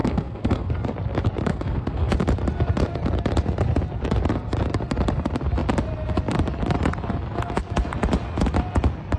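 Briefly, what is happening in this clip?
Fireworks display at full intensity.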